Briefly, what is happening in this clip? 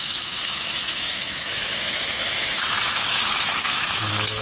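Chicken pieces sizzling steadily as they fry in hot oil in a black iron kadai over a camping gas stove, turned now and then with a fork.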